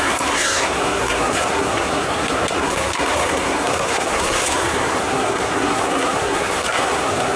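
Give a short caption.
Wind buffeting the microphone over a campfire's embers.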